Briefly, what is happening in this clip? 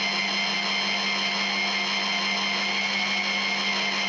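Magnetic drill press running and drilling into steel plate: a steady high motor whine over a low steady hum.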